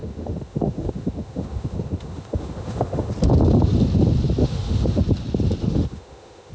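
Wind buffeting the microphone in irregular low rumbling gusts. The gusts are strongest from about three and a half to six seconds in, then drop away abruptly.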